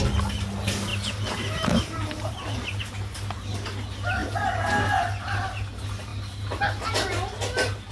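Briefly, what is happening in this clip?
Chickens clucking.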